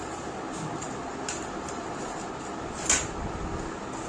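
Small knife cutting into the rind of a watermelon resting in a steel plate: a few faint clicks, with one sharper click about three seconds in.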